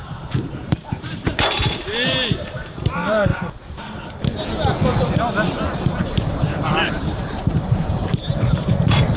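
Footballs being struck and thudding in a shooting drill: a series of irregular sharp thuds, the loudest about one and a half seconds in. Players call out briefly between the kicks.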